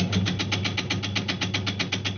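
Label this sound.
shredding machine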